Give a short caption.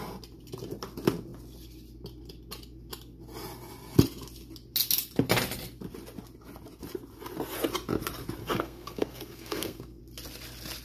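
Unpacking a cardboard shipping box: packing tape being slit with a box cutter and torn, cardboard flaps handled, and bubble wrap crinkling, with a few sharp knocks among the rustling.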